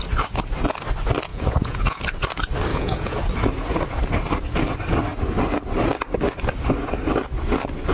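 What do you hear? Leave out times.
Close-miked crunching and chewing of ice frozen with basil seeds: a dense, continuous run of sharp cracks and crackles.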